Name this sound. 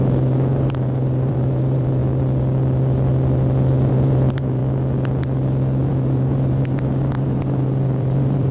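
airplane engine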